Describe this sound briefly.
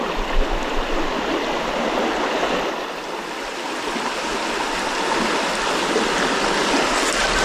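Shallow creek water running and trickling.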